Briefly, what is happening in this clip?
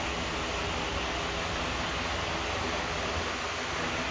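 Large electric barn fans running: a steady rushing noise with a low hum underneath.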